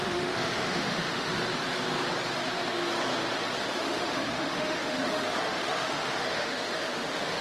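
Two Tri-ang 00-gauge model trains, the R.555/R.556 Blue Pullman and an EMU, running on the track at the same time: a steady, loud whirr from their motor bogies and ribbed metal wheels, with a faint wavering hum under it.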